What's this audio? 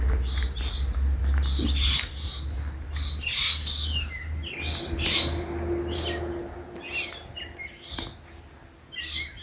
Soundscapes > Nature
nature sounds from Arrabida
Sons da natureza
natural, natureza, sounds